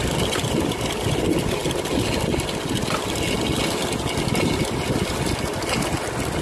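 Wind buffeting and road rumble on the microphone of a camera moving along with the cyclists, a low uneven rush with a few scattered light clicks.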